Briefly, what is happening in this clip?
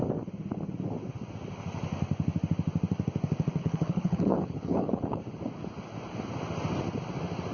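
Wind buffeting the microphone over the rush of a flooded river.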